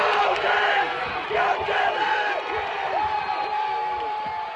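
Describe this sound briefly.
Football crowd in the stands cheering and yelling during a long kickoff return, many voices shouting over one another.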